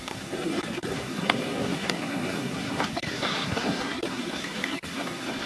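Small waves lapping against a fishing boat's hull with light wind on the microphone, and a few faint ticks and knocks.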